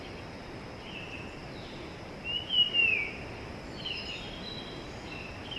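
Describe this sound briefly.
Forest birds calling in a quiet wood.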